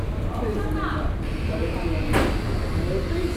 paris, rue au maire
narrow road with cobbled pavement and all chinese shops. a transport waggon passes by and stops as it loads nearly falls down
international cityscapes - sociale ambiences and topographic field recordings